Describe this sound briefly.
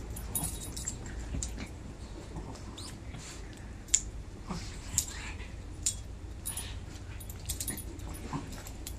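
A Jack Russell terrier and a pug play-fighting, with short, sharp sounds of mouthing and scuffling scattered throughout, some coming in quick clusters.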